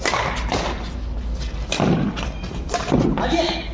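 Badminton rackets striking a shuttlecock during a rally: a series of sharp smacks at irregular intervals, about five or six in all.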